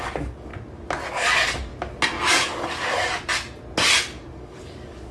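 Knife blade scraping diced avocado off a plastic cutting board into a plastic bowl: a handful of short scrapes over about four seconds.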